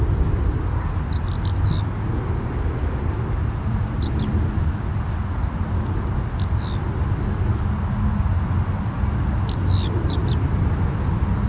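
Eurasian skylark, a parent bird with food in its beak, calling for its chicks: short, high, falling chirps in four brief bursts a few seconds apart, over a steady low rumble.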